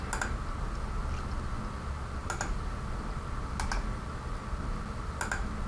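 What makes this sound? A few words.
computer mouse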